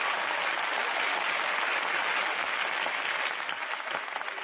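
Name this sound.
audience applause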